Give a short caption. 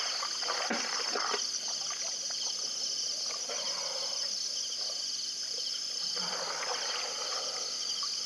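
Night insect chorus: crickets trilling steadily.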